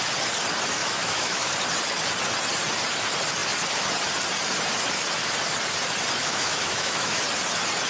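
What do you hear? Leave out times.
Heavy rain falling steadily, a dense, even hiss of countless drops.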